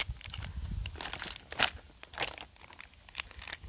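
Plastic wrappers of individually wrapped snack cakes, and then the snack bag, crinkling and crackling as they are handled, in irregular crackles.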